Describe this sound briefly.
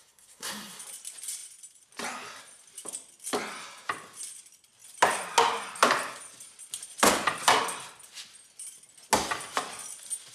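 Heavy wooden training sword striking a wooden training post again and again in quick flurries of hits, with pauses between them. Metal fittings on the soldier's belt and apron jangle with each movement.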